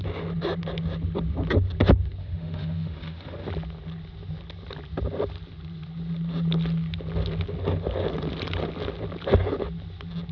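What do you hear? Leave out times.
Water rushing and splashing along a Laser sailing dinghy's hull as it sails fast through chop.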